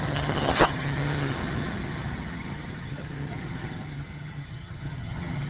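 Toyota Hilux pickup's engine revving under load as its wheels spin in mud, with a sharp knock a little under a second in.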